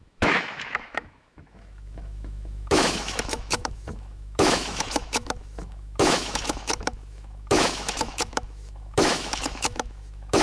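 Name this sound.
rifle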